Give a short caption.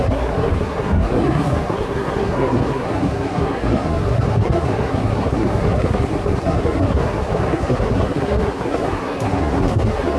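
Steady rushing noise with uneven low gusts, like moving air buffeting the microphone.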